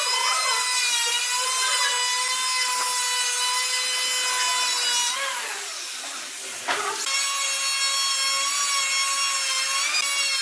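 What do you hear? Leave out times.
Handheld electric power tools working hardwood.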